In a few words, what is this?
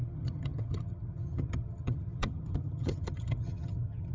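lawn mower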